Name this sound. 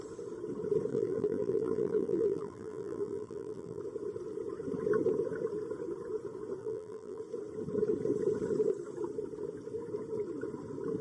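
underwater ambience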